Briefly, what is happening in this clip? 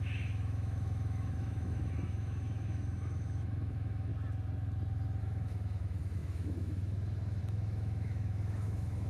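Vehicle running with a steady low hum.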